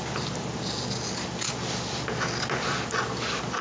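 Scissors cutting through thick vinyl faux-leather fabric, with a few sharp snips of the blades.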